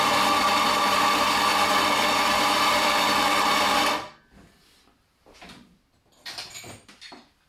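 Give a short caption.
Gaggia MDF espresso grinder's motor and flat burrs grinding coffee beans on a test run after restoration.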